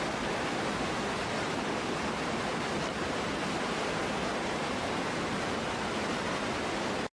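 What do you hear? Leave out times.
Small waterfall pouring over rocks into a pool: a steady, even rush of falling and splashing water.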